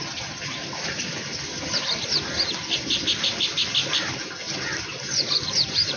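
Small birds chirping: a few quick downward-swept chirps, then a fast run of about eight chirps in the middle, then a few more near the end, over a faint steady rustle.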